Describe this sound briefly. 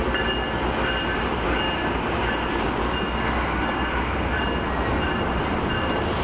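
Amtrak passenger train led by a Siemens Charger diesel locomotive running past: a steady low diesel rumble and the continuous rolling noise of steel wheels on rail, with a few thin, steady high squealing tones over it.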